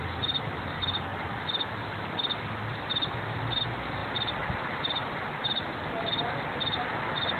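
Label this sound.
cricket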